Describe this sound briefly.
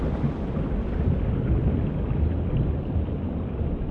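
Wind and sea waves.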